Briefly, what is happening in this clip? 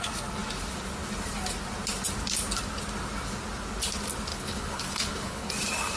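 Light clicks and taps of small items being handled on a tabletop, scattered through, over a steady low hum.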